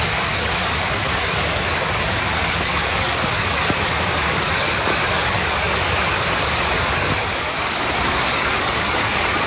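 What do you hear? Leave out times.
Steady rain falling: an even, unbroken hiss.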